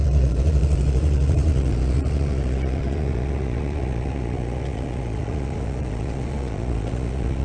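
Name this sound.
crawler tractor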